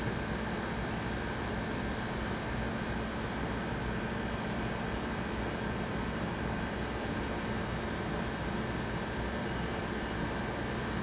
Kaohsiung Station - Station broadcast messages
Standing beside the air conditioning cooling tank, at night, Station broadcast messages, Sony ECM-MS907, Sony Hi-MD MZ-RH1
高雄市 (Kaohsiung City), 中華民國, 29 March, ~23:00